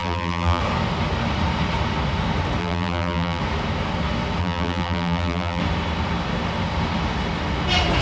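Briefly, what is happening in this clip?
JR Kyushu 813 series electric train running at speed, heard inside the motor car: a steady rumble of wheels and running gear.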